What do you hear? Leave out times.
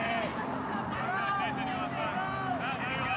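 Shouts and calls of ultimate frisbee players and sideline teammates during play, heard from across an open field over steady outdoor background noise.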